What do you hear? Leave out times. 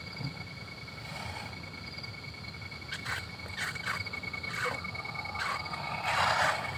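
Crickets chirring steadily in the night.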